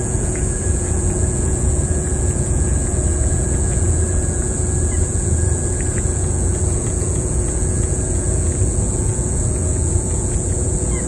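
A cat licking and chewing wet food from a metal bowl close by, heard as a few faint clicks and smacks, over a steady low rumble and a high steady hiss.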